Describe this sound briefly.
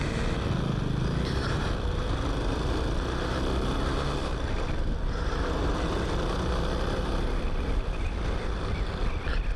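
A Chinese-made motorcycle's engine running while riding in city traffic, mixed with steady road and wind noise.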